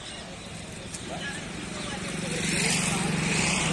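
A motor vehicle's engine drawing near, growing steadily louder over the last two seconds.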